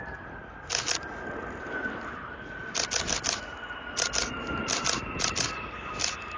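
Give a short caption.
Camera shutters firing in about six quick bursts of two or three clicks each. Behind them is the Airbus Beluga XL's Rolls-Royce Trent 700 turbofans, a low rumble with a whine that slowly drops in pitch as the aircraft passes.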